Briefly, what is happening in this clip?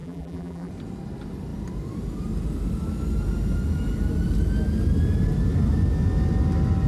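Boeing 737 twin jet engines heard from inside the cabin, spooling up to takeoff power.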